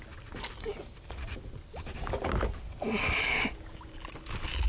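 Light knocks and rustling as a landed largemouth bass flops on a wooden pier deck and is picked up by hand, with a louder rustle about three seconds in and a low thump near the end.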